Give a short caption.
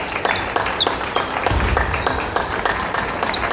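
A table tennis rally.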